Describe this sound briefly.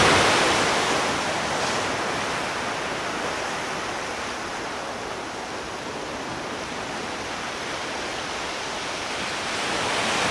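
Sea surf.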